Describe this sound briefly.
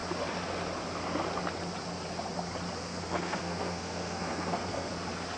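Harbour ambience.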